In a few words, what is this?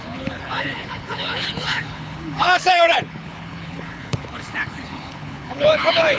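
shouting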